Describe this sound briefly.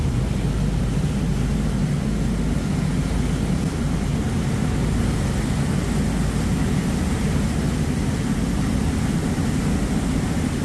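Harbour ferry's diesel engines running under way, a steady low drone over churning propeller wash and wake water.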